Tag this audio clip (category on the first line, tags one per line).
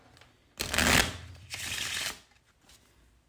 Sound effects > Human sounds and actions
playing-cards
cards
card-shuffle